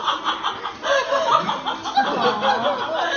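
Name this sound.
laughter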